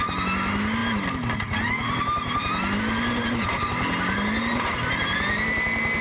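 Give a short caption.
Dacia Duster No Limit rally car's engine at full throttle. Its pitch climbs again and again and breaks off at each gear change as the car accelerates up a gravel road.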